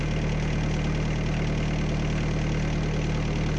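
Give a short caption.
Compact tractor engine idling steadily, an even low drone.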